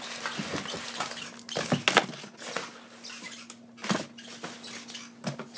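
Packaging being handled and opened by hand: irregular crinkles, clicks and rustles, with a faint steady hum underneath.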